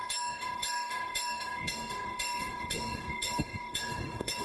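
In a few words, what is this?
level-crossing bell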